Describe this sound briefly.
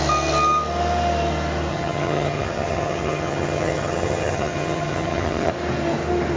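Heavy construction machine's engine running steadily.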